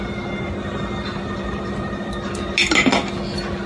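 A quick cluster of sharp clinks and clatter against a cooking pot about three seconds in, as bacon grease is added from a glass jar to a pot of cabbage, over a low steady hum.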